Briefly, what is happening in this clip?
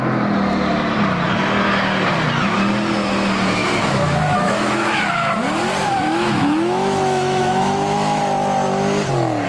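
Hill-climb race car engines accelerating hard uphill, revs climbing and dropping back again and again through gear changes, with tyres squealing.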